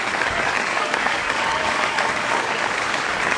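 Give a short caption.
Large crowd applauding steadily, the clapping dense and unbroken, with a few shouts rising above it.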